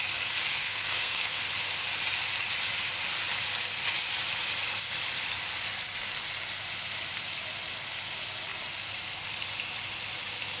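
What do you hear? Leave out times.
Marinated chicken wings frying in hot oil in a wok.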